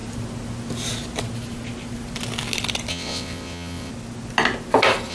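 Scissors cutting through a strip of Velcro, with faint crunchy snips, then two louder short sounds near the end.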